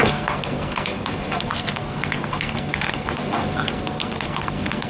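Light, irregular plastic clicks and crinkles, several a second, from a soft mayonnaise pouch being handled and squeezed over a plastic bowl.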